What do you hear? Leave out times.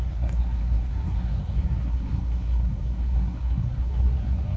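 Engine and road noise heard inside a moving car's cabin.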